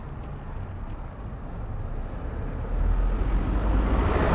Commuters in early morning
Locaux se dirigeant au travail
Marrakech, Morocco, 13 January, 08:18